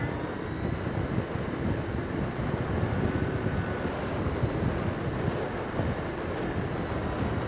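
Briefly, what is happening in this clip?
Electric ducted fan of a Freewing Hawk 70 mm EDF model jet whining, with a few steady tones that drift a little in pitch as the throttle moves. Under it, heavy gusty wind buffets the plane's onboard camera microphone.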